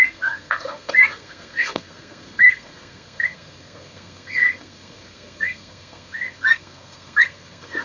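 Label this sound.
turkey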